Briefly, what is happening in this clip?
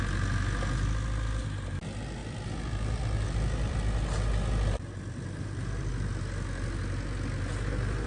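Bulldozer's diesel engine running steadily and loudly.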